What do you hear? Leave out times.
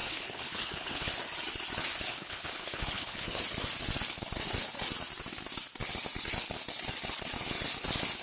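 Ground fountain fireworks spraying sparks.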